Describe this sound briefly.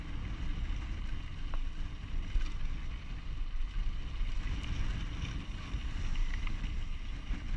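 Mountain bike riding fast on a dirt track, heard from a camera on the rider: wind buffeting the microphone over a steady low rumble of tyres on the dusty gravel surface.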